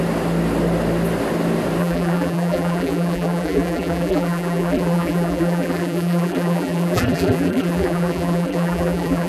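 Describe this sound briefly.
Steady machine drone with a low hum, from the barn's equipment.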